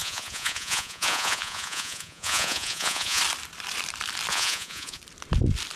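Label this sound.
footsteps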